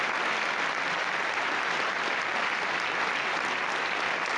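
Large audience applauding steadily: dense, even clapping throughout.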